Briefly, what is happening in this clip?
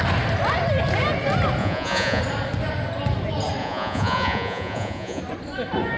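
Basketball being dribbled on a hardwood gym floor.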